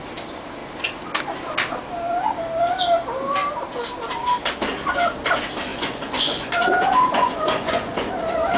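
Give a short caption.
Barred Rock hens clucking.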